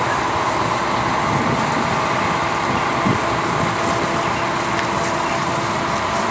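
Mobile crane's diesel engine running steadily while the crane lifts a load, with a faint steady hum.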